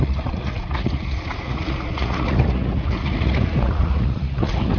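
Wind buffeting the microphone of a head-mounted camera while riding a downhill mountain bike fast over a gravel trail, with the tyres crunching on the gravel and the bike rattling in many quick clicks and knocks.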